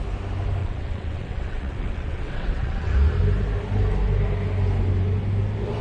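Road traffic on a city street: car engines running past with a steady low rumble that swells briefly about three seconds in.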